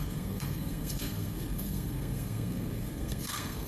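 Sections of a backdrop stand's crossbar being handled and pushed together: a few light clicks as the tubes meet, a brief rustle about three and a half seconds in, and a sharper click at the end.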